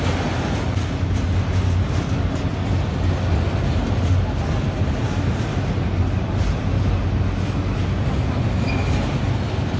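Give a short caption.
Freight train of enclosed autorack cars rolling past: a steady rumble of steel wheels on the rails, with faint scattered clicks.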